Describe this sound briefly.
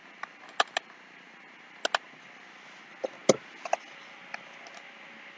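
Computer mouse buttons clicking at irregular intervals, single clicks and quick double clicks, over a faint steady hiss.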